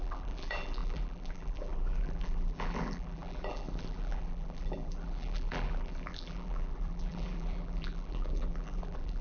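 Eating at a table: scattered clinks of cutlery and glasses on plates, the loudest about a second in with a brief ring, with some chewing, over a steady low hum.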